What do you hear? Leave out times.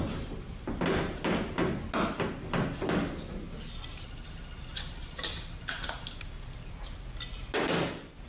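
Irregular knocks, clunks and scrapes of 4L80E overdrive clutch housing parts being handled on a steel workbench, as an aluminium piston and its rubber lip seal are worked together. A few of the knocks are much louder than the rest.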